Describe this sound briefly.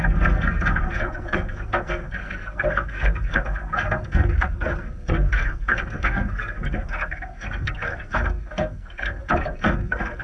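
Frequent knocks and clatter on a small metal boat's hull and deck as people shift and step about in it, over a low rumble.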